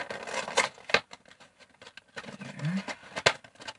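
Cardboard card-game box being handled and opened by hand: scattered scrapes, taps and rustles of card, with one sharper click about three seconds in.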